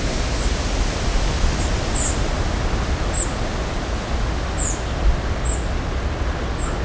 pine forest in Hel. roaring sea and some birds
Wladyslawowo, Poland, 14 August 2014, 19:20